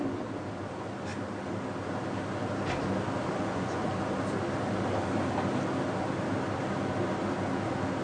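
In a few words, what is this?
inclined elevator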